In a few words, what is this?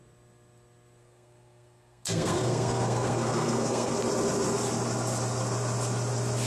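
dough mixer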